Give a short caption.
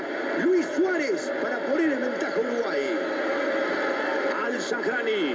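Football match broadcast commentary: a commentator talking over a steady background of stadium crowd noise.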